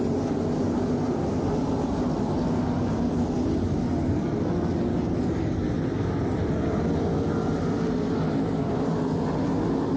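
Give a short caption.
A pack of 305 winged sprint cars racing on a dirt oval, their small-block V8 engines running together in a loud, steady, unbroken sound.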